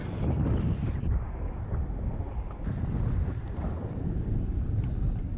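Loud wind buffeting the microphone during a fast downhill ski run, a steady low rush. Two sharp clicks come about half a second apart near the start.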